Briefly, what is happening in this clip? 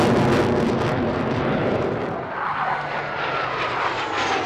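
Blue Angels F/A-18 Hornet jets flying low overhead in formation, their engines loud, with a falling pitch as they pass.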